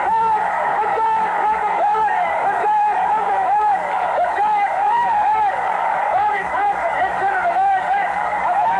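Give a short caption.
Archival radio broadcast of a baseball game: a play-by-play announcer shouting excitedly over a cheering crowd, in the thin, narrow sound of an old radio recording with a steady low hum.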